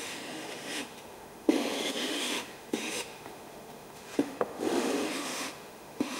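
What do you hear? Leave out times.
Butcher knife blade being stroked across 400-grit sandpaper on a sheet of glass, sharpening the edge.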